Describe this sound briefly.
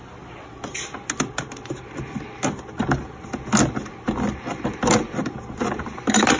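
BMW E30 trunk-lid tool kit being opened and handled: a string of clicks, knocks and rattles as the hinged cover is swung down and the metal tools shift in their plastic tray.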